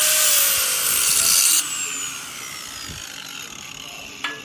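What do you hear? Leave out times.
Angle grinder running steadily with a constant whine while grinding on the rusty steel of a transplanter's wheel arm.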